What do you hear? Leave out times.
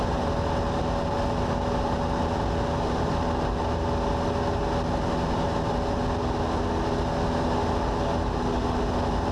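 Single-engine Cessna's piston engine and propeller running at a steady pitch in flight, heard from inside the cabin with a constant rush of airflow.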